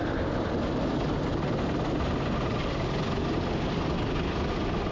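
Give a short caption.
Go-kart engine running hard around the track, its pitch rising and falling with the throttle through the corners, heard from an onboard camera under a dense, steady rush of noise.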